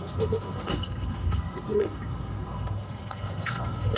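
A small hand tool scrubbing embedded brake dust off an alloy wheel: light scratching strokes and three sharp clicks as it knocks against the metal, the last just after four seconds among a quick run of scratches.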